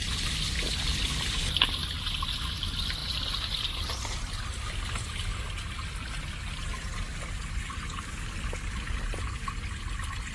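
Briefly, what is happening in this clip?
Rain falling steadily in forest.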